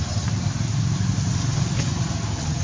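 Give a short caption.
A steady low rumble of outdoor background noise, with a few faint clicks.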